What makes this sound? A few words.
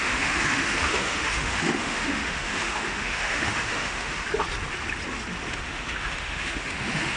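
sea waves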